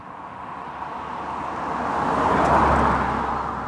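2005 Volvo V70R with its turbocharged five-cylinder engine driving past on a country road. Engine and tyre noise swell to a peak about three seconds in, then fade as it draws away.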